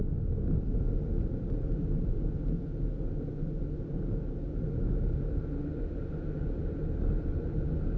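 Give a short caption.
Steady low rumble of a vehicle driving on a paved road, with wind buffeting the microphone of a camera mounted on the outside of the vehicle.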